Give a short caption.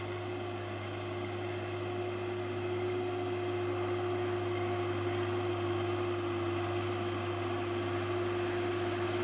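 Swaraj 855 FE tractor's three-cylinder diesel engine running at a steady speed as it drives slowly through mud, growing gradually louder as it approaches.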